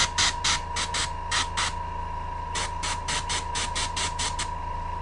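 Gravity-feed airbrush giving short, light hisses of spray, about three to five a second, in two runs with a brief pause between them, as spots of paint are dotted onto a miniature.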